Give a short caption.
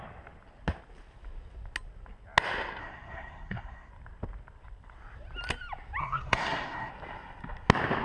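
Shotgun shots on a driven pheasant shoot.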